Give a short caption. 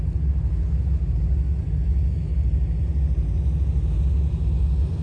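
Catamaran ferry's engines running under way with a steady deep rumble, its stern water jets churning the water.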